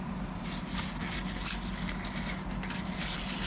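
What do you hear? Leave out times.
Handling noises: a dozen or so sharp clicks and taps as a plastic alcohol bottle and its cap are handled.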